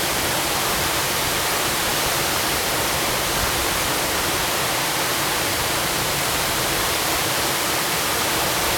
五峰旗瀑布, Jiaoxi Township, Yilan County - Waterfalls
Waterfalls
Zoom H2n MS+ XY
Yilan County, Taiwan, 7 December